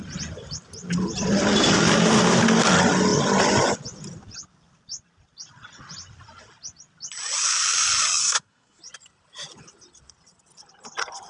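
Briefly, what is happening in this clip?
Cordless drill boring through an orange PVC pipe housing in two runs.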